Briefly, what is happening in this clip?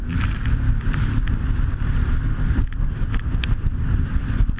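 Jet ski engine running under way: a steady engine note that drops away and comes back a few times over heavy low rumble. Frequent clicks and rubbing on the microphone run through it.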